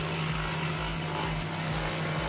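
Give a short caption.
Electric scroll saw running steadily with a low hum, its reciprocating blade cutting through a thin wooden blank.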